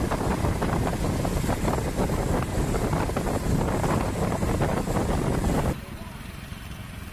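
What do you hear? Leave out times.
Motor vehicle running.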